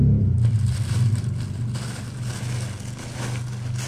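Thin black plastic carrier bag rustling and crinkling as hands rummage through it, starting about half a second in, over a steady low hum.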